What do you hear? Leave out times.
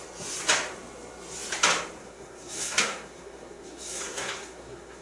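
Textbook pages being turned and handled.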